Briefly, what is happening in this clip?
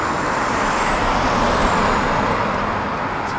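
Road traffic passing on a city street: a steady wash of vehicle and tyre noise.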